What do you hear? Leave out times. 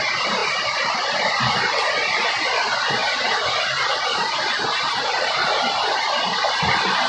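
Steady rush of a fast-flowing stream over rocks, an even unbroken noise.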